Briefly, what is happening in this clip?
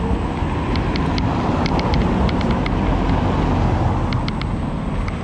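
Xiaomi M365 Pro electric scooter riding along paved sidewalk: steady wind rush and tyre rumble on the microphone.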